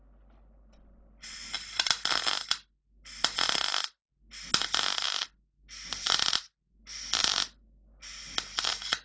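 MIG welder arcing on square steel tubing in six short weld bursts of about a second each, starting around one and a half seconds in, with a low hum between them.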